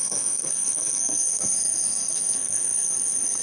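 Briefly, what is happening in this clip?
Chorus of tropical forest insects: a steady high-pitched drone with pulsing trills that start and stop, and a few faint clicks and knocks scattered through it.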